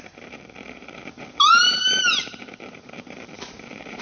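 A single short, high-pitched animal call, rising, holding and falling in pitch, about one and a half seconds in, over faint room noise.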